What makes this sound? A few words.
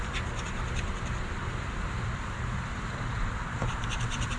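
scratch-off ticket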